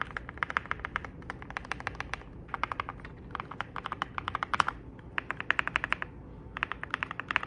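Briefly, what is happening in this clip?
Typing on an Ajazz AK870 gasket-mounted mechanical keyboard with Hyacinth linear switches and PBT keycaps.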